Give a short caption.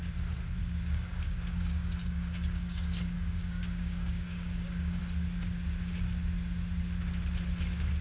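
Outboard motor pushing an aluminum fishing boat at a steady cruising speed, with water slapping and ticking against the hull.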